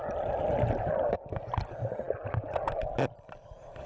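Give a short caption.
Muffled underwater rushing and gurgling of water through a GoPro's waterproof housing, with irregular low rumbles as the camera moves near the surface.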